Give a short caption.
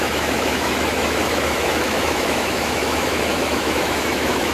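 Steady rushing noise with a low hum underneath in a Boeing 737 flight deck, unchanging throughout.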